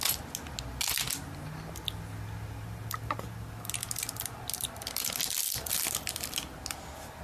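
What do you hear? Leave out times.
Clear plastic candy bag crinkling as a small child handles it, in irregular bursts of rustling with short pauses between.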